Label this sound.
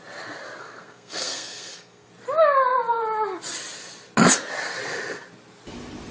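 cat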